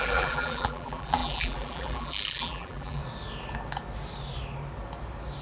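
Cellophane shrink wrap on a CD album crinkling and rustling as it is handled, with a few light clicks and one short, loud crinkle about two and a half seconds in.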